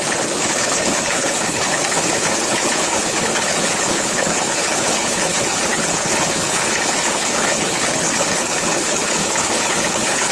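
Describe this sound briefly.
Heavy rain falling, a loud, dense, unbroken hiss that holds steady throughout.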